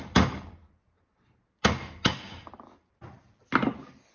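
Ball-peen hammer giving gentle taps to seat a new dust seal in a hydraulic cylinder's cap: two quick taps at the start, ending a steady run of taps. After a pause of about a second come three or four separate knocks on the workbench.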